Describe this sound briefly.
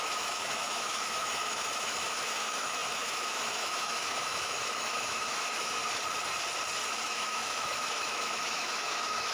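Mini portable borewell drilling machine running steadily while drilling, with a continuous mechanical rattle and a steady high whine.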